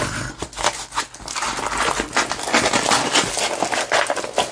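Packaging crinkling and rustling as it is handled, in quick irregular crackles.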